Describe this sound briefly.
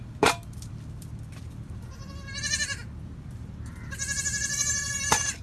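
Two long, wavering bleat-like cries.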